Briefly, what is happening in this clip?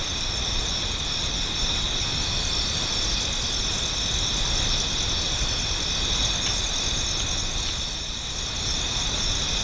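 Steady night chorus of crickets and other insects, with several high, even trilling tones.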